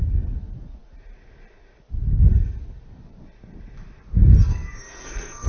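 A man's heavy exhales puffing into a headset microphone, three times about two seconds apart, with faint breathing between them, as he works through the last repetitions of a dumbbell exercise.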